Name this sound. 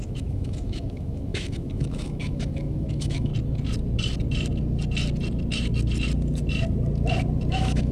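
rooster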